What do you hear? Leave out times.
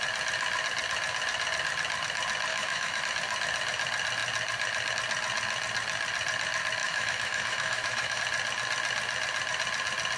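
Homemade soda-can steam engine running, its syringe piston and CD flywheel making a fast, steady mechanical chatter.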